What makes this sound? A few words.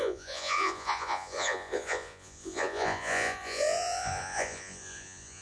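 laughter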